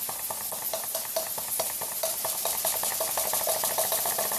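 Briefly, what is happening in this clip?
Scratch-built double-acting uniflow-type model steam engine running on live steam with a rapid, even mechanical beat.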